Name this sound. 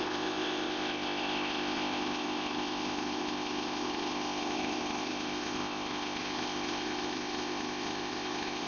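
sewing machine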